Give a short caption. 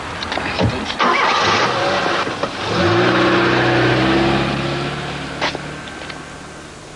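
A car engine being started: a few clicks and a burst of noise.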